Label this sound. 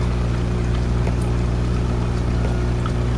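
aquarium pump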